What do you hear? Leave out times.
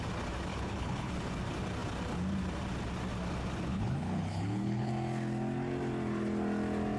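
V8 engine of a Formula Offroad hillclimb car revving hard, its pitch surging up and down again and again as the throttle is worked.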